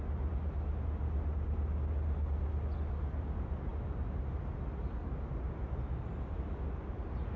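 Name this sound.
ship engine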